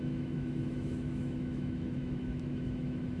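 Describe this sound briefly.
Cabin noise inside a taxiing Boeing 737-600: its CFM56-7B engines at taxi idle, a steady hum with several steady tones.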